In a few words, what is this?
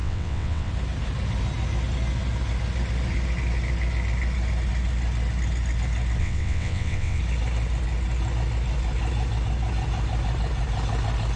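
car engine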